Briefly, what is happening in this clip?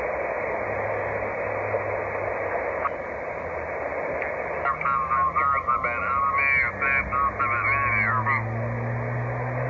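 Yaesu FT-817 receiver audio while tuning across the 20-metre amateur band in upper sideband: steady band hiss with mistuned single-sideband voices whose pitch shifts in steps as the dial moves.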